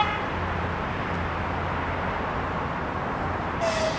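Steady outdoor background rumble of distant traffic, with a very short high-pitched chirp just after the start and a brief call falling slightly in pitch near the end.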